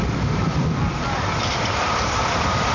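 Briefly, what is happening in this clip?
Steady rumble of heavy construction machinery, with wind buffeting the microphone.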